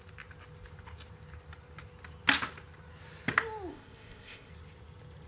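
A plastic hula hoop dropping and clattering onto a concrete patio: one sharp clatter, then a second knock about a second later trailed by a brief falling tone.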